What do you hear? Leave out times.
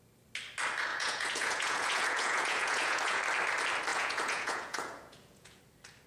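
A small audience applauding.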